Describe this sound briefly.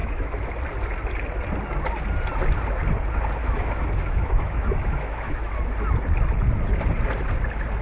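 Steady rush and splash of sea water along a sailing boat's hull.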